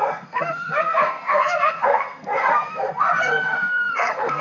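A team of sled dogs in harness barking and yipping in a dense, overlapping chorus, with one call drawn out for about a second near the end. The dogs are worked up and eager to run while the sled is held stopped.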